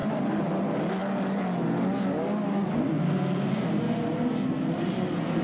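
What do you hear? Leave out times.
Several speedcars (midget race cars) running at racing speed together, their engines overlapping, with pitch rising and falling continually as the cars accelerate and back off.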